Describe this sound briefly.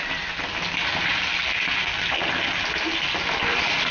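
Small whole fish frying in hot oil in a steel kadai: a steady sizzle with crackling pops, and now and then a metal spatula scraping and knocking against the pan as the fish are turned.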